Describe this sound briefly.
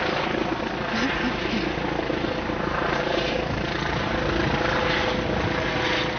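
A helicopter running steadily overhead, a continuous engine and rotor noise, with people's voices mixed in.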